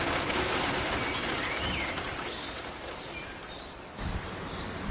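Steady rain ambience fading out over about four seconds, with a faint bird chirp partway through, leaving a quieter outdoor background.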